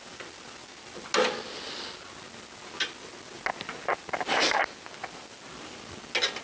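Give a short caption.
Irregular clicks, taps and knocks of metal truss poles and their clamps being fitted to the wooden mirror box while a truss Dobsonian telescope is put together, with brief rustling in between.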